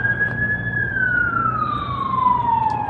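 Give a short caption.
Emergency vehicle siren wailing.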